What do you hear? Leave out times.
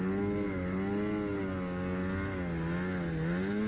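Snowmobile engine running under load up a hill, its pitch rising and falling as the throttle is worked.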